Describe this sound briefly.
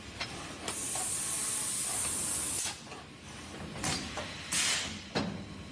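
LX76UN two-in-one plastic cup thermoforming machine with robot stacker running through its forming cycle.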